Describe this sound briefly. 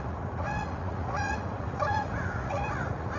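Waterfowl honking.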